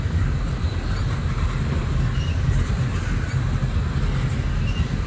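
Railroad tank cars of a long freight train rolling past, a steady low rumble of steel wheels on the rails.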